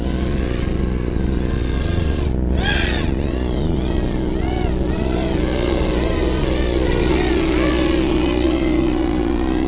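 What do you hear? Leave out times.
Small X8 multirotor drone with eight DYS 1306 brushless motors spinning 3-inch-class props in flight, a loud buzzing whine whose pitch wavers up and down constantly as the throttle changes.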